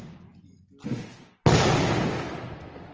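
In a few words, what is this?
bangs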